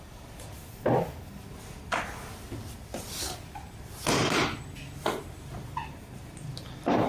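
Scattered knocks and thumps on a bakery work table as dough balls are pressed flat and a rolling pin is handled: about six strokes, the loudest a quick pair about four seconds in and another near the end.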